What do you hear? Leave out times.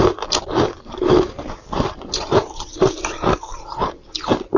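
Close-up crunching and chewing of frozen, frost-coated ice balls bitten off a skewer: a dense run of crisp crunches, broken by a few short pauses.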